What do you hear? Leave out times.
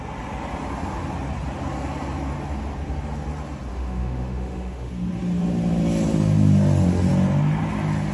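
Motor vehicle sound heard from inside a parked car's cabin: a steady low engine hum.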